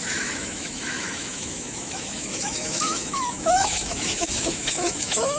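A dog whimpering in short, high, squeaky glides, starting about halfway through, with a few soft clicks of handling.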